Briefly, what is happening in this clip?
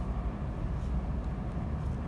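Steady low rumble of outdoor background noise, with a few faint brief ticks now and then; no distinct animal calls stand out.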